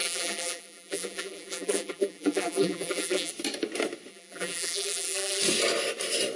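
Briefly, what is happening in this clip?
Packing paper crinkling and a cardboard shipping box rustling and scraping as a boxed camera is pulled out of it, with light knocks.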